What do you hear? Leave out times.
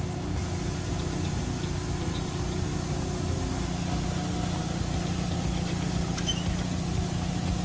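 A motor in the detailing equipment running steadily with a low hum.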